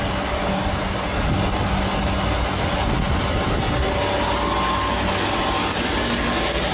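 A steady low mechanical hum in busy outdoor ambience, with irregular low rumbling on the microphone from about a second and a half to four seconds in.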